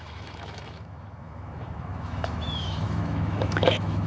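A low engine-like rumble grows steadily louder through the second half, like a distant motor vehicle. A bird gives one short falling chirp about two-thirds of the way in, and there are a couple of faint clicks.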